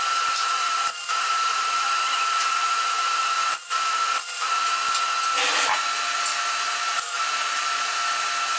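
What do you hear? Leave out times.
A power tool running steadily with a constant whine and hiss, broken several times by abrupt short gaps.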